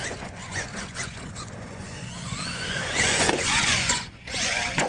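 Radio-controlled monster truck's electric motor whining, rising and falling in pitch as the throttle is worked, over the rush of its tyres on dirt.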